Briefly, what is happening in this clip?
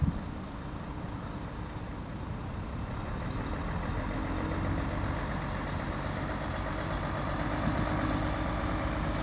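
Stuttgart Stadtbahn light-rail train running at a distance.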